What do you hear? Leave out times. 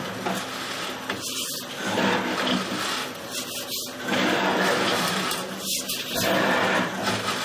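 Sewer inspection camera's push cable being fed by hand down the drain line.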